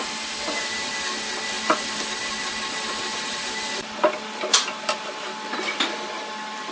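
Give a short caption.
A steady hiss broken by scattered sharp knocks and clicks as thin wooden slats are handled.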